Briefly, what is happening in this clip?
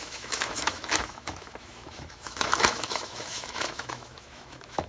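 Adidas Gazelle sneakers shuffling and scuffing on a hard floor, with a scatter of sharp knocks and taps and stretches of rustling and crinkling as the feet and shoes shift.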